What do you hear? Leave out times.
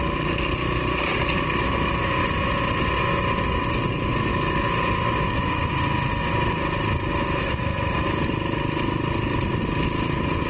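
Kawasaki KLR dual-sport motorcycle's single-cylinder engine running steadily at road speed on gravel, heard from the bike itself with wind noise over the microphone.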